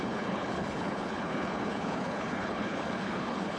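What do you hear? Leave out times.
Freight train of container wagons rolling past at speed: a steady rush of wheels on rail.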